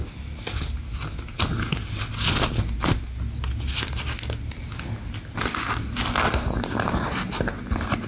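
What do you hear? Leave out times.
Paper banknotes being handled and gathered up, giving faint, irregular crinkling and rustling with scattered sharp clicks.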